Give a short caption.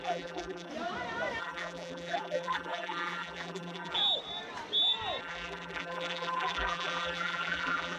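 Spectators shouting and calling out over one another around a water polo pool, cut through by three short, shrill referee's whistle blasts.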